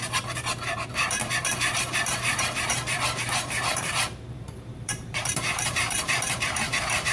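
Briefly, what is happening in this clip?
Wire whisk scraping and clicking rapidly against a metal saucepan as milk, sugar and cocoa are whisked until the sugar and cocoa dissolve. It comes in spells.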